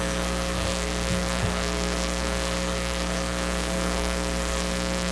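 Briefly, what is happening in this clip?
Steady electrical mains hum, a low buzz of several even tones held unchanged, with a few faint knocks.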